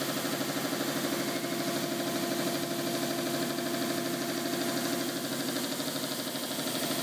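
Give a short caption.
Paul Ernst Pluto L deburring machine running steadily while 40 mm steel plates pass through it to have their burrs removed and edges rounded.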